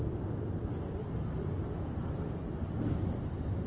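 Steady low background rumble with no clear source, and a single short click near the end.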